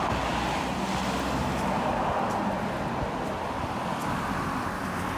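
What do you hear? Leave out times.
Steady outdoor hum of distant road traffic, with a few faint ticks.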